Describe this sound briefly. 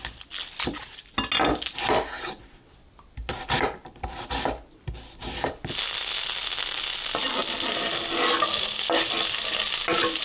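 A knife knocking on a wooden cutting board at uneven intervals as shallot and garlic are chopped.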